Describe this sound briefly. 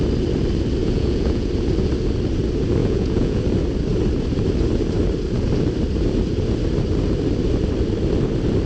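Heavy wind rushing over the microphone of a motorcycle on the move, with a Yamaha FZS1000's inline-four engine running underneath.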